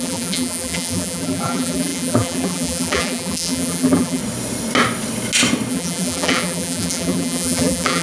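Seeds popping in hot sesame oil in a frying pan: about a dozen sharp, irregular pops and crackles that begin about two seconds in, the loudest just past the middle. The popping is the sign that the oil is hot enough and the tempering is ready to go into the pickle.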